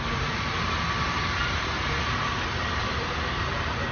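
Steady indoor room tone: a low hum with a light hiss and a faint steady tone, with no distinct events.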